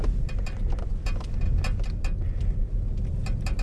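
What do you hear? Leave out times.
Inside a car driving slowly: a steady low engine and tyre rumble, with scattered light clicks and ticks.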